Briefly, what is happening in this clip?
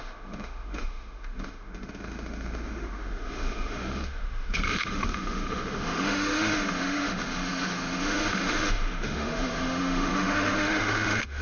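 Dirt bike engine under way, its pitch rising and falling over and over as the throttle is opened and closed.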